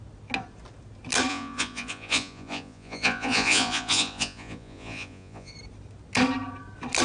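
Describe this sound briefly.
Webster oscillating magneto and igniter being tripped by hand to test the spark.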